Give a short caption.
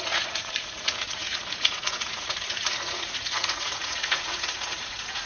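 Tap water running in a steady stream and splashing into a water-filled stainless steel basin.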